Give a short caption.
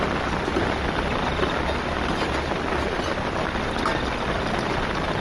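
Steady rain hissing on the tent.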